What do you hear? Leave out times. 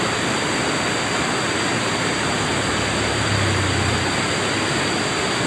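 Shallow rocky river running fast over boulders in small rapids, the white water rushing and splashing in a steady, dense wash of noise.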